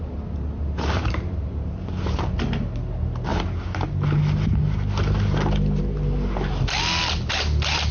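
Makita cordless stick screwdriver being drawn from a tool-belt holster with light clicks and rustling, then its motor spins up in a few short whirring bursts near the end.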